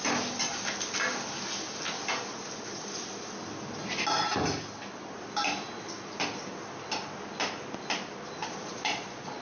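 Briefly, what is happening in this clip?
A metal spoon clinking and scraping against a steel cooking vessel while food is stirred and mixed.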